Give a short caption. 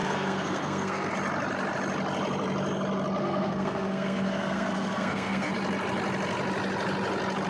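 Turbocharged diesel engine of a large wheeled machine running steadily, heard close up in the engine bay with a constant low hum.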